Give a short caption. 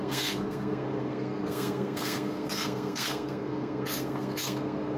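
Sheets of paper being sliced by the sharp edge of an axe ground from an old circular saw blade: a string of quick, crisp swishing cuts at irregular intervals, a sharpness test of the fresh edge. A steady low hum runs underneath.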